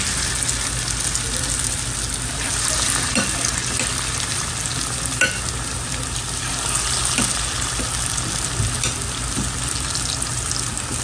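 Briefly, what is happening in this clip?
Hot oil deep-frying a batch of bajiyo fritters in a stainless steel pot: a steady bubbling sizzle.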